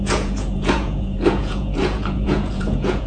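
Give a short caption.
Crunchy chewing of a mouthful of raw leafy greens, heard up close.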